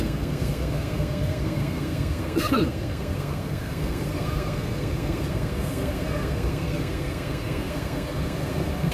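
Steady low rumble of a car's engine and tyres heard from inside the cabin while driving in city traffic. There is one short, sharp sound about two and a half seconds in.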